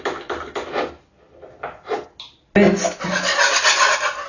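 A metal spoon scraping pistachio paste out of a small glass jar in quick repeated strokes. After a short pause, a longer, louder scraping rub as the saucepan with its whisk is moved off the electric hotplate.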